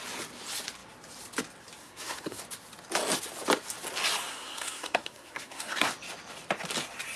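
Rustling of packaging and scattered light clicks and knocks as items are handled and lifted out of a storage tote, busiest around the middle.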